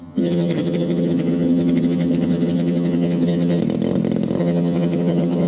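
DLE-30 single-cylinder two-stroke petrol engine of a large RC plane idling steadily. The sound comes in abruptly about half a second in and holds an even pitch.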